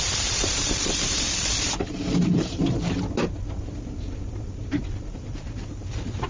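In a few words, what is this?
tap water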